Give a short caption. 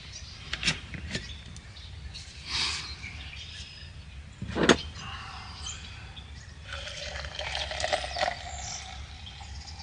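Jetboil camp stove being handled.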